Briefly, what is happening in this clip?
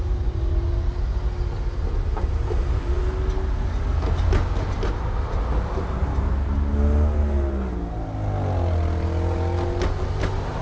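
Road traffic driving over a railroad grade crossing.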